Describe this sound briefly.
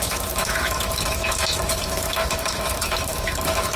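Kitchen tap running steadily into a stainless steel sink, water spattering on the metal.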